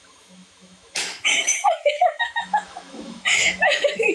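People laughing hard: a sharp burst about a second in, then breathless, wavering laughs that pick up again near the end.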